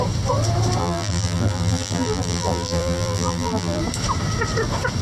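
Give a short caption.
Backyard chicken flock clucking softly while feeding, a scatter of short low calls.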